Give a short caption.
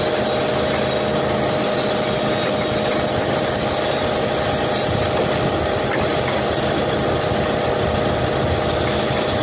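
Forklift engine idling steadily.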